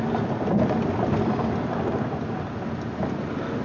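Wind buffeting the microphone outdoors, an uneven low rumbling noise, with a single thump about three-quarters of a second in.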